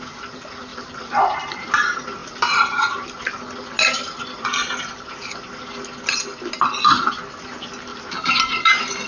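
Metal fork and spoon scraping and clinking against a ceramic plate of vegetables in short, scattered strokes, with a sharper clink about three and a half seconds in and another about six and a half seconds in.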